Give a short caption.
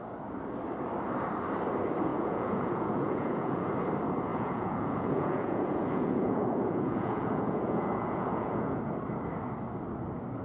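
Jet engines roaring as an Embraer E190 rolls along the runway.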